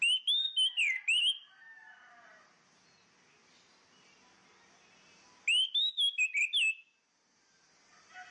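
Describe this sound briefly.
Orange-headed thrush singing.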